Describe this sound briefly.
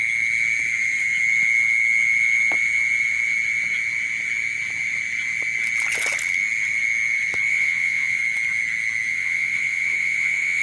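Dense chorus of frogs calling without a break, a steady high trill, as after heavy rain.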